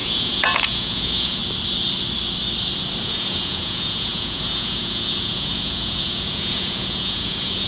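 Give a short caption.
Steady, pulsing chorus of insects in summer heat.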